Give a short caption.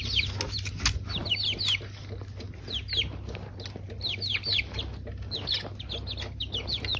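A brood of month-old chicks peeping continually: many short, high-pitched peeps in quick runs, over a low steady hum, with a few light knocks.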